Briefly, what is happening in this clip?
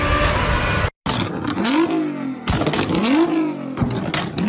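Ferrari engine accelerating through a tunnel.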